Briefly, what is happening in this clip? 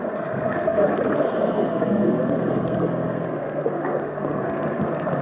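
Underwater ambience in a swimming pool: a steady wash of noise with a low machine hum that drops out and comes back several times, and a few faint clicks.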